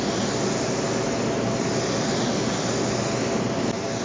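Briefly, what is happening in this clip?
Sagola 4600 Xtreme spray gun hissing steadily as it lays a coat of clear.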